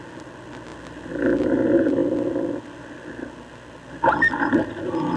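Coyotes growling and snarling as they squabble over a carcass: a rough growl about a second in, then a louder, harsher snarl with higher cries about four seconds in.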